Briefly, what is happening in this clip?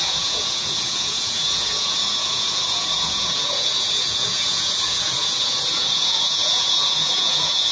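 Large sawmill band saw running, a steady high-pitched hissing whine that does not change.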